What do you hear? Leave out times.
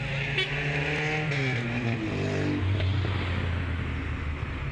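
Suzuki Vitara's engine running as the 4x4 drives on a steep grassy slope.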